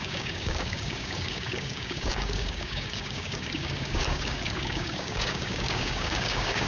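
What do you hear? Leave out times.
Hoes chopping into dry soil.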